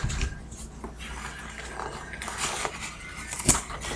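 Packaging being opened by hand: rustling and crinkling with scattered small clicks as a shipping box is unpacked, and one sharper click a little under three and a half seconds in.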